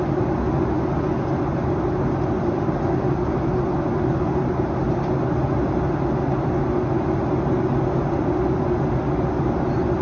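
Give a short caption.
Steady cabin noise inside a Boeing 737-800 in flight on descent: the low, even rush of airflow and the CFM56 engines, with a faint steady hum and no change in level.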